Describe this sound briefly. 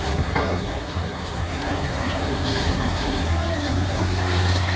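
Large tracked demolition excavator's diesel engine working under load as its hydraulic crusher breaks up a concrete viaduct deck, a steady low drone that swells and dips, with scattered cracks and knocks of breaking concrete.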